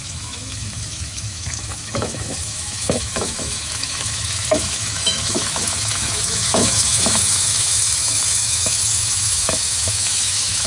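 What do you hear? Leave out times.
Onion, garlic and pork sizzling in oil in a pan, stirred with a spatula that knocks against the pan now and then.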